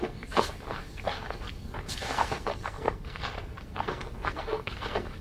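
Small wet clicks and lip smacks from a taster working a sip of whisky around his mouth, with a short breath about one and a half seconds in.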